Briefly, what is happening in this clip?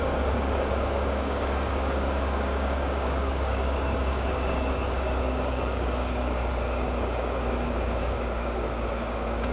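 Triumph Explorer motorcycle's three-cylinder engine running steadily under way.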